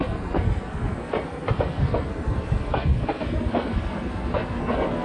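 Passenger train wheels clicking over rail joints over a steady low rumble, heard from aboard a coach as the train climbs the ghat. The clicks come unevenly, about two a second, and a faint steady whine comes in during the second half.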